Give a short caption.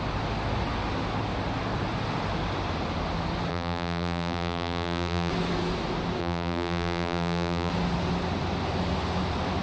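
Steady road traffic on a multi-lane city road: a continuous hum of car engines and tyres as vehicles pass.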